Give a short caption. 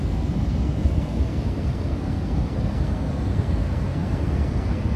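Steady rushing of water pouring over a river weir, an even, unbroken noise heaviest in the low rumble.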